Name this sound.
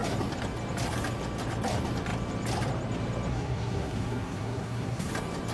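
clicks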